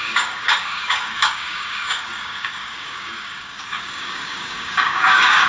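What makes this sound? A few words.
model locomotive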